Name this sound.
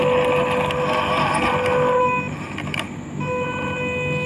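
RC car motor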